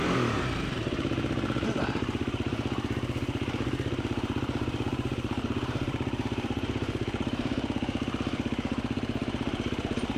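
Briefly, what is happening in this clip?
Gas Gas 350 dirt bike's four-stroke single-cylinder engine running steadily while being ridden along a trail.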